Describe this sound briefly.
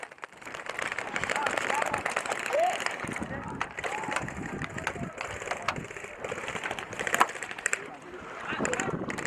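An airsoft player running across hard dirt, carrying a rifle: footfalls and the rattle and rub of gear.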